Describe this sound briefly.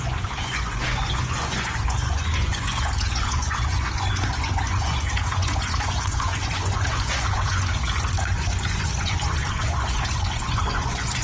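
Steady rush of water running through the PVC pipes into a cement eel tank.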